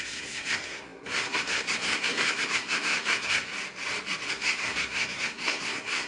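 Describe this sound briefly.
Hand scrubbing the metal inside of a countertop mini oven, fast back-and-forth rubbing strokes over grime softened by an overnight soak in baking soda, lemon and degreaser.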